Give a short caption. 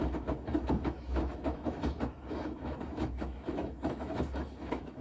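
Bosch front-loading washing machine tumbling a wet load of fluffy blankets in a 70 °C cotton wash: water sloshing and laundry thudding in the drum over a low steady hum.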